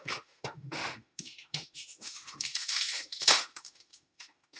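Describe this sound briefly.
Foil wrappers of hockey card packs crinkling and tearing in irregular bursts as the packs are ripped open and the cards handled.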